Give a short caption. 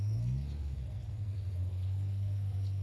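A motor hums steadily and low.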